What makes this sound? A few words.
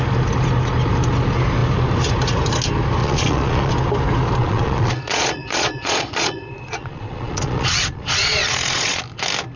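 cordless ratchet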